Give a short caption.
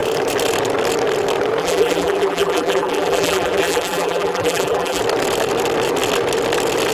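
Steady rush of wind over the microphone of a camera mounted on a racing bicycle, mixed with tyre noise on asphalt, at a constant level throughout.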